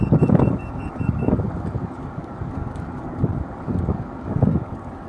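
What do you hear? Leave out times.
Club Car DS electric golf cart driving at speed, wind buffeting the microphone over the rumble of the tyres on the road.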